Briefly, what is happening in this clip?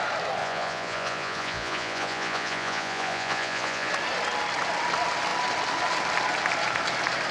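Arena crowd at a badminton match: scattered spectators calling out.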